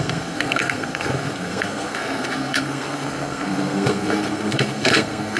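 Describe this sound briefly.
Small cross-head screwdriver fastening screws into a laptop's plastic bottom cover: scattered, irregular small clicks and ticks of metal on plastic, some coming in quick clusters.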